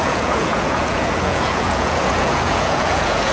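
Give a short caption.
Steady noisy background ambience with faint, indistinct voices in it.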